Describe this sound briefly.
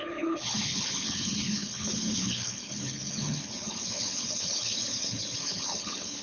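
Oil and coconut dosa batter sizzling on a hot nonstick tawa.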